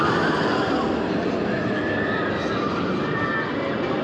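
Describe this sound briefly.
Roller coaster train running along a steel track, a steady loud rumble with faint wavering whine from the wheels on the rails.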